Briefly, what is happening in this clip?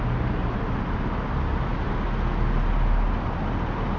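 City street traffic: a steady wash of passing vehicles.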